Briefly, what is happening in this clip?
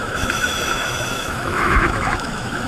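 Scuba diver's regulator breathing heard underwater.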